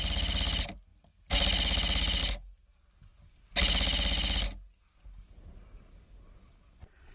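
Three bursts of full-auto fire from an Elite Force/VFC Avalon VR16 Saber Carbine M4 airsoft electric rifle (AEG), each about a second long, the shots running together into a rapid, even buzz, with short pauses between bursts.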